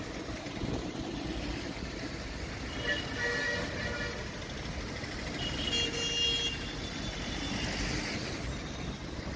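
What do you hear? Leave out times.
Road traffic passing close by, motorbikes, an auto-rickshaw and trucks, as a steady rumble.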